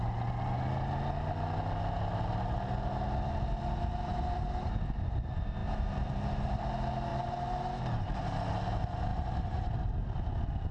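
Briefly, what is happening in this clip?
Motorcycle engine running under way, its pitch rising and falling several times as it accelerates and eases off, over steady wind and road noise from an onboard camera.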